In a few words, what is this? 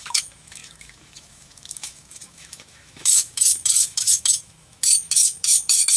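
knife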